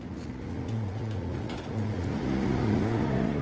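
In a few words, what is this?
box cutter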